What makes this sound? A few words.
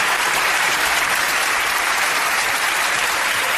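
background noise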